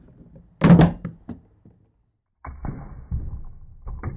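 A 3D-printed plastic clamp connector snapping apart under the pull of ratcheting bar clamps: one sharp, loud crack about a second in, with a few quick clicks after it, as the print splits along its layer lines. From about two and a half seconds in, a duller, muffled run of knocks and thuds follows.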